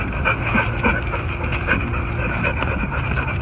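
A Labrador retriever panting softly in short, uneven breaths.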